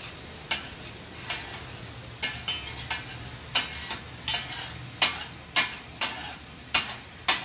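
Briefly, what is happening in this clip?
Metal spatulas clanking and scraping on a large flat iron tawa as brains are chopped taka tak style.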